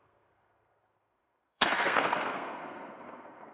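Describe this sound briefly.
A single deer-hunting gunshot.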